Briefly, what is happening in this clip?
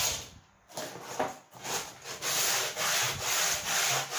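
Sandpaper on a wooden sanding block rubbed back and forth along the cut edge of a corrugated cardboard tray, sanding the edge down level with the board.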